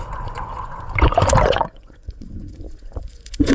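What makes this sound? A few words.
water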